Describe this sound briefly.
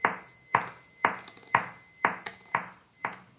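Small speakers driven by a car audio power amplifier, popping with each edge of a very low-frequency square-wave test tone.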